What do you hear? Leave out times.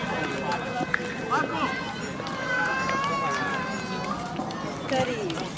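Overlapping chatter of a group of men's voices, several people talking at once with no one voice standing out.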